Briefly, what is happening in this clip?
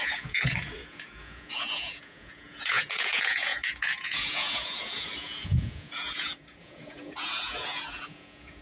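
Aerosol spray paint can spraying in a string of short hissing bursts.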